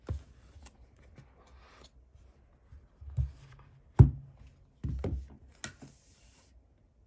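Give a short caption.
Paper tear strips on a sealed iPhone box being ripped off in two longer rasping pulls, with a few sharp knocks of the cardboard box being handled.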